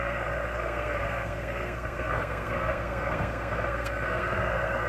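Receiver audio from an Alinco DX-70 HF transceiver tuned to 3.853 MHz lower sideband: steady static and band noise through the radio's narrow speech filter, cutting in sharply at the start. A window air conditioner hums low underneath.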